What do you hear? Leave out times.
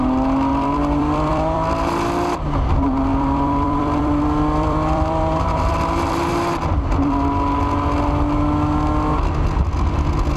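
BMW M3 GTR race car engine heard from inside the cockpit at racing speed.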